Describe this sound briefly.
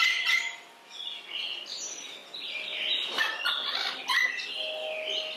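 Many small birds chirping and calling, a busy stream of short high chirps that overlap and come at irregular intervals.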